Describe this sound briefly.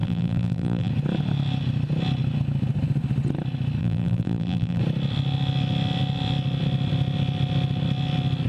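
Two Honda Grom 125 cc single-cylinder motorcycle engines idling side by side.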